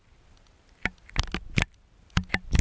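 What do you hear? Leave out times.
Irregular close knocks and clicks against a GoPro camera housing as it is handled on a kayak, with water splashing and dripping around it.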